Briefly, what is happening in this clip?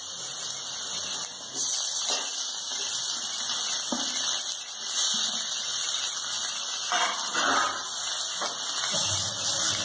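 Steel spoon scraping and knocking against a steel kadai as boiled, mashed potato is stirred and mashed into fried onion masala, over a steady hiss.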